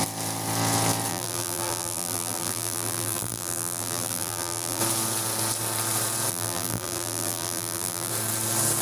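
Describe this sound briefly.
Backpack two-stroke brush cutter running at working speed, its trimmer head whipping 2.4 mm nylon line through grass with a steady hiss.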